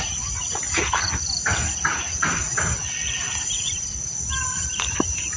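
A steady, high-pitched chorus of chirping insects, with a few faint clicks and one sharp click near the end.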